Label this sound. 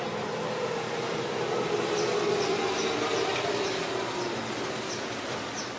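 mechanical hum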